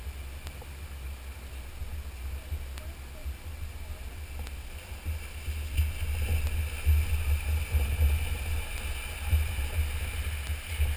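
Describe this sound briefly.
Low rumble of a Jeep driving a rough dirt trail, heard through a hood-mounted camera, with wind buffeting the microphone.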